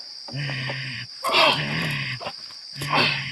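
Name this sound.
human growl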